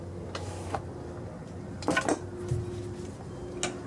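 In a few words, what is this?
wrench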